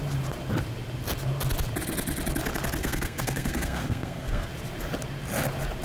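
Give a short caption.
Felting needle stabbing repeatedly into a small ball of wool roving, shaping a needle-felted cat head: fast runs of sharp pokes in bursts with short pauses between.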